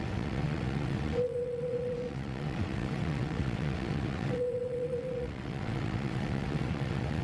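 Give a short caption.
Cabin noise of a Boeing 787-8 taxiing, a steady low rumble.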